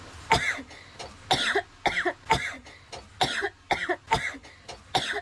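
A young woman coughing in a long fit: about a dozen short, harsh coughs, roughly two a second.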